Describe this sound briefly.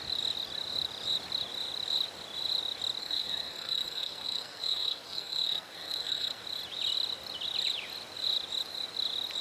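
Crickets chirping in a steady, high, pulsing trill.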